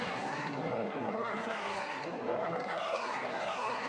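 NASCAR Camping World Truck Series race trucks' V8 engines passing the grandstand one after another, each engine note falling in pitch as it goes by.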